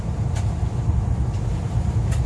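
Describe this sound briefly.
Steady low rumble of an ITX-Saemaeul electric multiple unit's running gear, heard inside the passenger car as the train rolls along a station platform, with a few faint light clicks.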